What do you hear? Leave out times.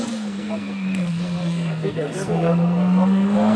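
Ford Escort Mk2 historic rally car driven hard: the engine revs rise and fall repeatedly as it brakes, shifts and accelerates through corners over several passes.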